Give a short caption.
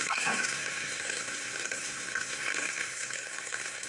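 Onions and tomatoes sizzling as they fry in an aluminium pressure cooker, with a metal spoon scraping and clicking against the pot as they are stirred.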